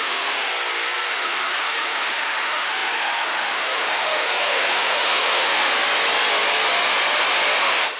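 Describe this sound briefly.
Multi-engine unlimited modified pulling tractor with supercharged engines, running loud with a dense roar and a slightly wavering pitch.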